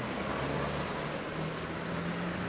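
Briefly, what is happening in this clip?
McLaren supercar's twin-turbo V8 running with a steady drone as it drives off.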